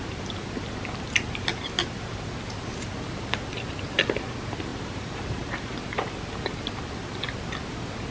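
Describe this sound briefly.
Close-miked chewing of mochi ice cream coated in red bean porridge, with many small, irregular mouth clicks over a steady low hum.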